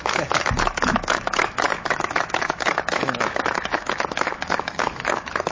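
A small crowd applauding: dense, steady clapping that fades as speech resumes at the end.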